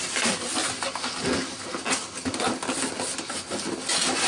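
Packaging of a boxed model being handled and opened: a run of small clicks and taps, then a louder scrape near the end.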